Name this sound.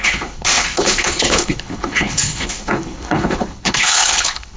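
power ratchet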